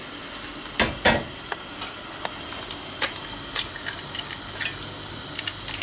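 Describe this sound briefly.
Eggs rapped against the rim of a metal frying pan.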